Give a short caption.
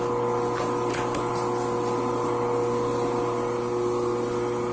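A few light clicks and knocks.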